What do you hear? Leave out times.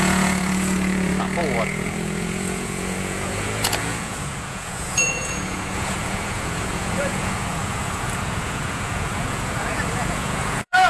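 Vehicle engines labouring up a steep climb.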